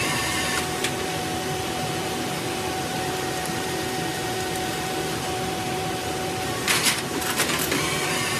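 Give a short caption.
Twin ram baler with a 22 kW drive running steadily with a machine hum while baling reject plastic.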